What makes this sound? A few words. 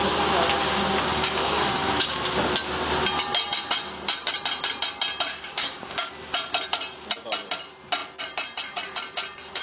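spatula on griddle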